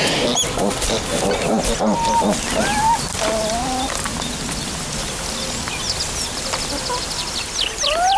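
Pigs grunting in short, low, rhythmic pulses, about three a second, followed by a few short gliding squeals. Near the end, a chicken gives two loud, drawn-out squawks, each rising and falling.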